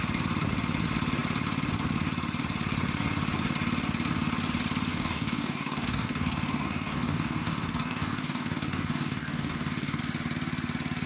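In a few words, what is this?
sawmill engine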